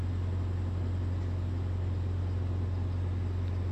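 An engine running steadily, a low even drone that does not change.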